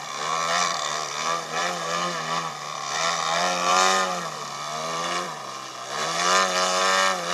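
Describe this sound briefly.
Engine and propeller of a 3D aerobatic RC model aeroplane in flight, the pitch rising and falling again and again as the throttle is worked through the manoeuvres.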